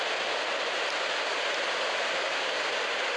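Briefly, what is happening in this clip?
Steady rushing noise of large ocean waves breaking, with strong wind.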